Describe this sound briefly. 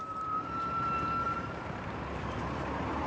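A person whistling a few held notes that step up and down in pitch.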